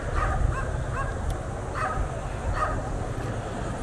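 A dog barking repeatedly, in short yaps about once a second, heard at a distance over a steady low rumble.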